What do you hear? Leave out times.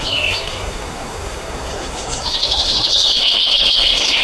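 Birds singing over steady background noise. Groups of three short falling chirps alternate with longer, louder buzzy trills.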